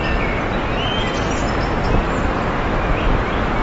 Innsbruck, vogelweide, Waltherpark, Österreich - Frühling im Waltherpark/vogelweide, Morgenstimmung
walther, park, vogel, weide, vogelgezwitscher, autoverkehr, stadtgeräusche, singende vögel, winterzeit gegen 5:44, waltherpark, vogelweide, fm vogel, bird lab mapping waltherpark realities experiment III, soundscapes, wiese, parkfeelin, tyrol, austria, anpruggen, st.